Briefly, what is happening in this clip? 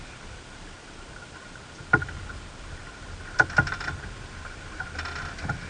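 Sailing yacht under way: water and wind rushing past the hull, with irregular bursts of sharp clicking from a deck winch's ratchet as a crewman cranks it to trim a sheet.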